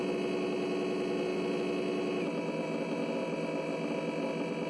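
Electric radiator cooling fan running under a PWM fan control module, giving a steady motor hum and whine. The pitch steps down a little about halfway through and again near the end.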